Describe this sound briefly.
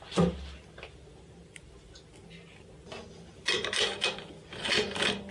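Aluminium mitre gauge bar sliding back and forth in the mitre slot of an Axminster TS200 table saw: repeated scraping strokes with sharp knocks.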